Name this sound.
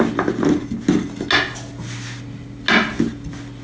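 rolling pin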